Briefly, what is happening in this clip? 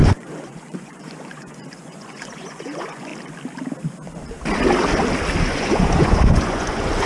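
Swift creek water rushing around an inflatable packraft, with wind buffeting the microphone.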